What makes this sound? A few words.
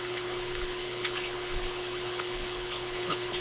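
drill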